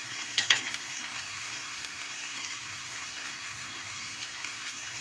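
Vegetables with butter and spice pastes sizzling steadily in a frying pan on a low gas flame, with a couple of light clicks about half a second in.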